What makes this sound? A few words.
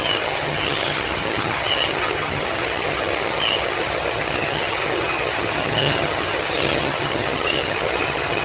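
songbird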